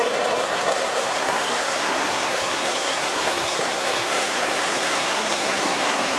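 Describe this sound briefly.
Three-rail O gauge toy trains running on a Lionel layout: a steady rolling rumble and hiss of metal wheels on steel track.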